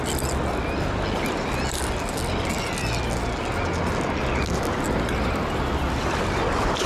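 Sea water washing and lapping over the rocks at the water's edge, with wind rumbling on the microphone. A sharp click sounds about four seconds in.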